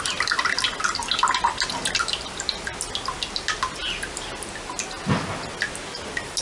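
Soak water draining out of an orchid's bark-filled plastic pot held above a pot of water, falling back in as irregular drips that thin out over the seconds. It is the pot being drained completely after watering by immersion.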